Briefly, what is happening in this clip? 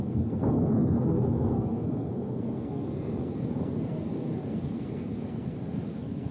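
A long roll of thunder over steady rain.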